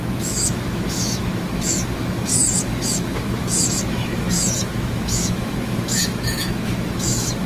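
Baby woodpecker chirping: a string of short, high-pitched calls, about one and a half a second, over a faint steady low hum.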